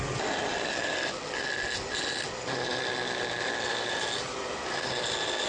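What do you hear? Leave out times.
Handheld rotary tool with a small abrasive wheel grinding wood: a steady high whine over a rasping grinding noise.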